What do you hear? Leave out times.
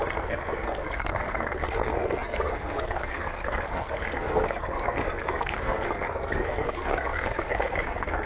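Underwater water ambience: a continuous, even wash of moving water with a steady low rumble beneath it.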